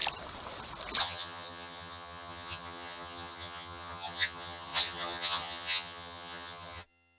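Kayak paddle working calm water: scattered drips and small splashes over a faint steady hiss, busiest in the second half. The sound cuts off abruptly near the end.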